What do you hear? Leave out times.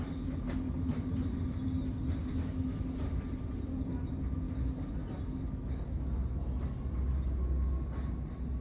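Steady low mechanical rumble with a droning hum, the machinery noise of an airport terminal.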